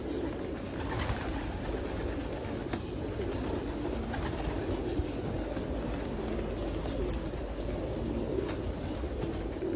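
A loft full of domestic racing pigeons cooing together, a steady low chorus of many birds, with scattered sharp clicks and a wing flap near the end.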